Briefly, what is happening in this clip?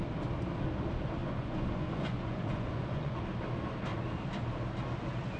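Steady low rumble of a vehicle in motion, with a few faint clicks.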